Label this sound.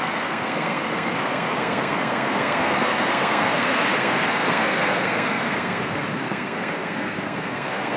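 ocean waves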